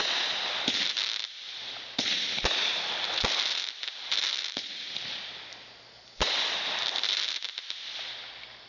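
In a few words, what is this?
firework cake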